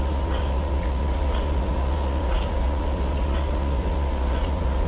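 Steady low electrical hum with faint ticks about once a second.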